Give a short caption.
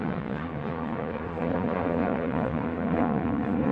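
Military aircraft flying overhead.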